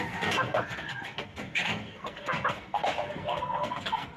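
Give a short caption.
Caged gamefowl chickens clucking, many short calls in quick succession.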